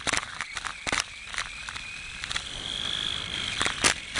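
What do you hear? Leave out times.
On-board sound of a Venom GPV-1 radio-controlled motorbike riding: a motor whine that rises and falls with the throttle, over rumble from the road and many rattling clicks and knocks.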